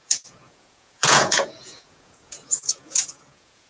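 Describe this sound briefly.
Handling noise: a few separate knocks and clicks with short rustles, with quiet gaps between them.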